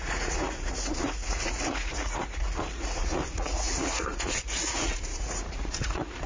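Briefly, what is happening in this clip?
Frozen milk-powder shaved ice crackling and crunching as it is pressed apart by a gloved hand and scraped through with a spoon in a plastic tray: a dense, unbroken run of small crisp crackles.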